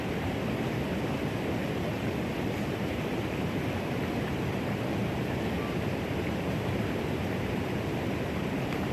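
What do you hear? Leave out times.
Steady rush of whitewater from a small waterfall pouring into a creek pool, even and unbroken throughout.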